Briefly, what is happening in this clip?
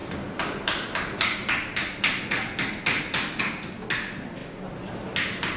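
Wooden paddle slapping down on soft clay pieces laid on a board, beating them together into one slab.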